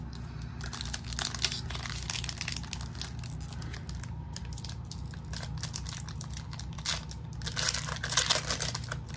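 Foil trading-card pack wrapper crinkling and tearing as it is opened, in irregular crackles with a denser burst near the end, over a low steady hum.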